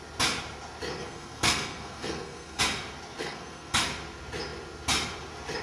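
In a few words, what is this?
hammer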